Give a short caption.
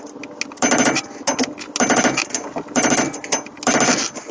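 Ratchet of a torque wrench clicking in quick repeated runs as axle flange bolts are cranked down toward their 115 foot-pound setting.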